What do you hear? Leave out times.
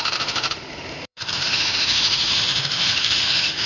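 Wood lathe running while a turning tool cuts the spinning wood: a steady rushing, hissing noise.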